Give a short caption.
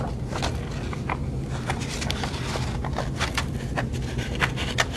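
Small scissors cutting paper: faint, irregular snips and blade clicks as the paper is turned and cut along an outline.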